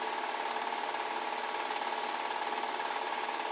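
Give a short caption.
8 mm film projector running: a steady, fast mechanical clatter from its motor and film-advance mechanism.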